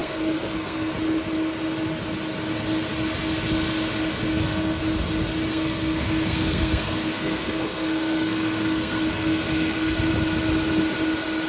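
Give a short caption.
Jet airliner engines running on a rain-wet apron: a steady hum with one held tone over a constant hiss.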